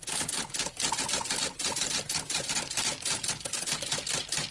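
Rapid, irregular clicking and tapping, several sharp clicks a second.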